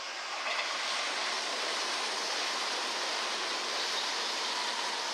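Tobu 100 series Spacia limited express electric train passing at speed: a loud, steady rush of wheels on rail that swells about half a second in as the cars go by.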